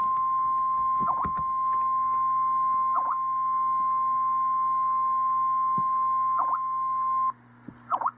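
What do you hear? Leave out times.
Emergency Alert System attention signal: one steady high tone near 1 kHz, the single-tone alarm that NOAA Weather Radio sounds ahead of a warning.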